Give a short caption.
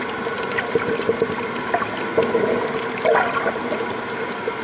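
Underwater sound picked up by a camera sealed in an underwater housing.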